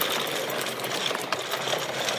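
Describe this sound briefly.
Electric lawnmower being pushed with its motor off, its wheels and plastic body rattling over concrete and paving.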